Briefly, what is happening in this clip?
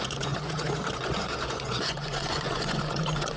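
Underwater sound inside a crab trap crowded with crabs: a dense crackle of clicks and scrapes from shells and legs knocking on the trap and on each other, over a low hum that comes and goes.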